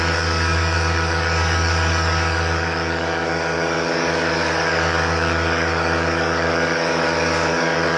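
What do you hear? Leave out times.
Paramotor engine and propeller running steadily in flight, a continuous drone of even tones heard close up from the pilot's harness.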